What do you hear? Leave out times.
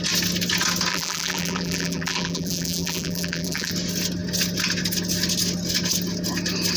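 Irregular crinkling and crackling of a tyre repair patch and its plastic protective film as it is handled and pressed by hand onto the inside of a tyre. A steady low hum runs underneath.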